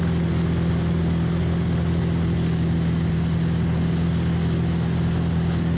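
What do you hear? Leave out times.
Motorboat engine running steadily at a constant speed as it tows a wake surfer, a steady low drone over the rush of the churning wake.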